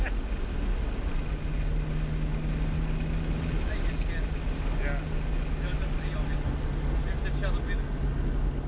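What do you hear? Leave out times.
Mitsubishi Lancer Evolution VIII's turbocharged four-cylinder engine heard from inside the cabin under hard acceleration.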